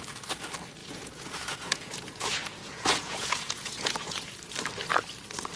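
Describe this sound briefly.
A wet, gritty block of moulded red dirt being crushed and crumbled by hand: irregular crunching and crackling as the clay and grit break apart, with many sharp cracks scattered throughout.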